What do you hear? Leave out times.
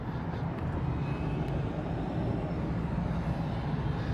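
Road traffic: a steady hum of passing cars and buses that grows a little louder.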